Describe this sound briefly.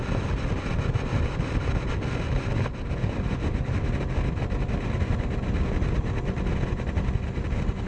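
Steady low rumble of engine and wind noise.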